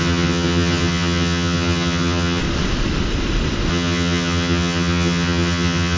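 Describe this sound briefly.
Motorcycle cruising at a steady speed: heavy wind noise with a steady engine drone and a faint whine held at one pitch.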